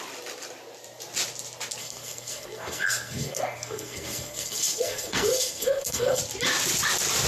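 Whimpering: a run of short rising whines a little past halfway, among scattered rustles and knocks close to the microphone.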